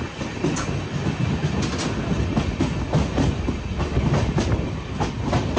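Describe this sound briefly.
A moving LHB passenger coach: a steady, heavy rumble of wheels on rail, with irregular sharp clicks and knocks from the track.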